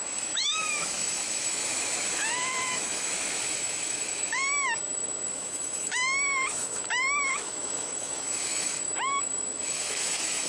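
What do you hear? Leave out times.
Ragdoll kitten mewing over and over.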